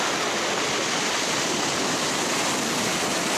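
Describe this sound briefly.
Rough, storm-driven sea surf.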